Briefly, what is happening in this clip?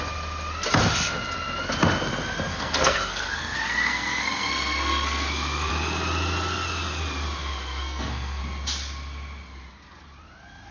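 Automated side-loader garbage truck: several loud clanks.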